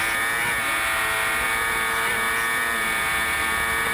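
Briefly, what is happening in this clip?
Racing motorcycle engine under hard acceleration.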